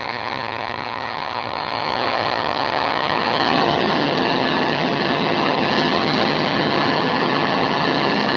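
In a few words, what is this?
truck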